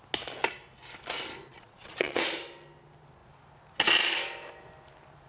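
Metal grill grate being set down over a steel campfire ring, clanking and scraping against the rim several times, each hit ringing briefly. The loudest clank comes about three and a half seconds in.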